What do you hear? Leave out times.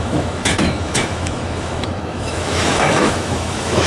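Handling noises.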